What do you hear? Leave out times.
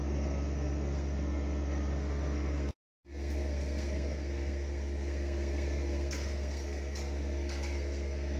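Crane engine running steadily at constant speed while it lowers a heavy precast concrete chamber, with a few faint knocks and clinks.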